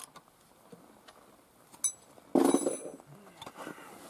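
Small clicks and knocks of metal fittings and wooden poles being handled, with a sharp metallic clink about two seconds in. Half a second later comes a louder rustling scrape.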